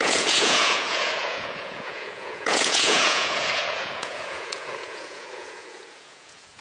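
Two shots from a Nemesis Arms Windrunner .308 rifle, about two and a half seconds apart, each followed by a long rolling echo that slowly dies away. A few faint clicks come near the end.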